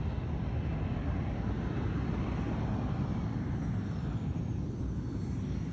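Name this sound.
jet engine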